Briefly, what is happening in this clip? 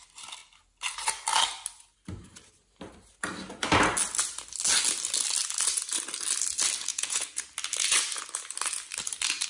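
Hands handling soft modelling clay and slime: plastic clay containers clicking and crinkling as they are opened, and clay being peeled and squished.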